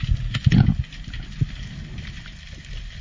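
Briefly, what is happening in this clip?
Underwater sound through an action camera's waterproof housing.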